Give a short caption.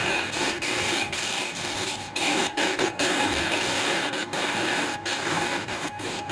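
Turning gouge cutting a spinning blank of wet jackfruit wood on a wood lathe: a steady, rough cutting noise as chips peel off, broken by many brief dropouts.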